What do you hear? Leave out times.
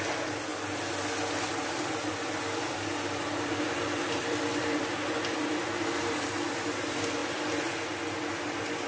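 Steady hiss and low hum of pots cooking on the stove: potatoes boiling in water and garlic frying in oil under a pot of spinach, with faint rustles and clicks as spinach leaves are pressed into the pot.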